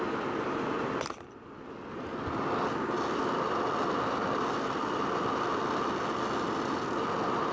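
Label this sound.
torch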